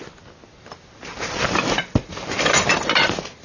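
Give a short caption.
Rummaging through a croquet bag.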